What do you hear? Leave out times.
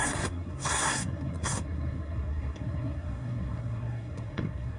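Noodles slurped from a bowl held to the mouth.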